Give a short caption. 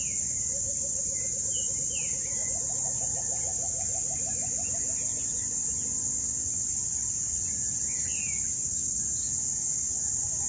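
Steady high-pitched drone of an insect chorus.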